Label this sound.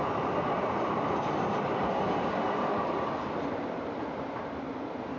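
light rail train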